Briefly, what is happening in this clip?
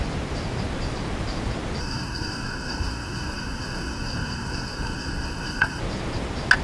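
A wooden mallet knocking a splitting blade down into a billet of wood on a chopping stump.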